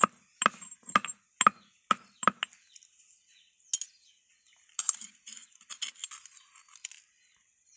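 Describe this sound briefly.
Small black stone pestle pounding green cardamom pods in a stone mortar.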